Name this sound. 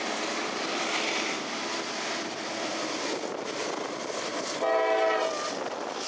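freight train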